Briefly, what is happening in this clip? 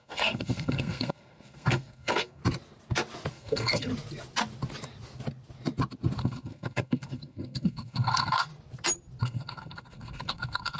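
Clicks, clinks and scrapes of pliers and metal and plastic valve parts as a Moen Posi-Temp shower valve is taken apart and its cartridge pulled.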